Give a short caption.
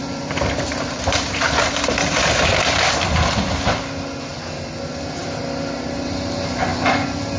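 Volvo excavator tearing into a wood-framed house: timber cracking and splintering and debris crunching, over the steady run of the excavator's engine and hydraulics.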